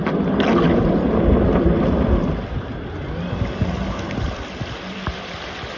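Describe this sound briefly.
Small unmanned survey catamaran's motors humming steadily over a noisy wash of wind and water.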